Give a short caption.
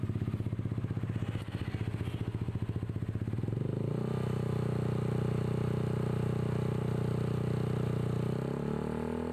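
Scooter engine running through an F2racing Trioval M.1 aftermarket silencer.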